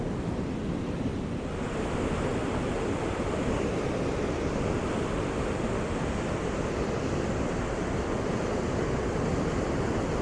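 Flood-swollen river water rushing steadily over a weir, a little louder from about one and a half seconds in.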